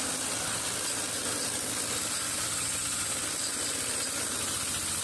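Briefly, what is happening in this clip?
Small engine driving an organic-waste shredder, running steadily while green stalks and leaves are fed into its chopping blades.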